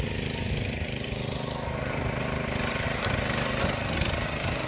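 Small gasoline engine of a Yardmax tracked power barrow running steadily as the machine drives along under a load of concrete blocks.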